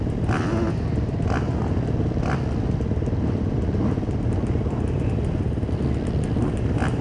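MX2 motocross bikes racing, their engines running loud and steady.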